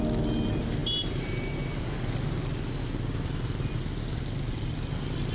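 City road traffic: a steady hum of cars and motorbikes on a multi-lane road, with a short high beep about half a second in.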